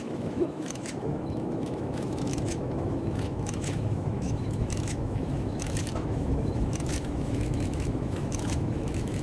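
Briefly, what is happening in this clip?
Steady low background noise with irregular small clicks and crackles scattered throughout.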